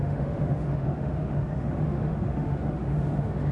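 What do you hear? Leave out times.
Jet airliner cabin noise in cruise: a loud, steady rush of engine and airflow with a low hum underneath.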